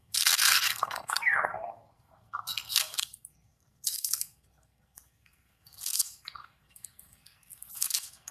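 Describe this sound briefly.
Spring onion stalks sliced on an upright boti blade: crisp crunching cuts in short irregular bursts with brief pauses between.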